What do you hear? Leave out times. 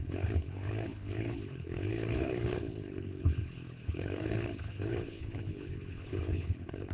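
Youth racing quad's engine revving up and easing off again and again with the throttle.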